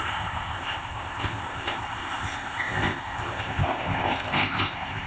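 Farm tractor's diesel engine running steadily as it pulls a trailer loaded with soil over rough ground. A sharp knock about three seconds in and a few louder knocks and rattles near the end.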